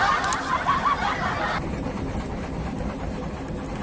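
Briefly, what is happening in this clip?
Wind buffeting the microphone over choppy sea, a steady low rumble.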